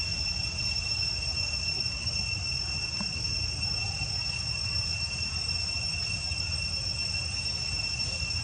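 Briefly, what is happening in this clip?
Steady, unbroken high-pitched insect drone from the surrounding vegetation, with a low rumble underneath.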